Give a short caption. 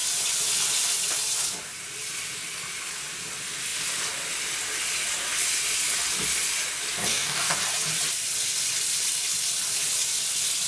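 Kitchen tap running cold water into a cast-iron roaster as it is rinsed.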